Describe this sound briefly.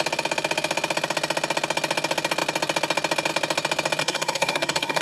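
Pneumatic impact wrench hammering on the forcing screw of a ball joint press, trying to push the caps out of a rusted-solid driveshaft U-joint. It runs in three long bursts.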